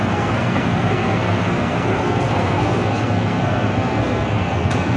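Metro-Cammell-built MTR M-Train electric multiple unit running at speed through the Island Line tunnel. A steady rumble of wheels on rail with a low hum from the traction equipment, heard from inside the car.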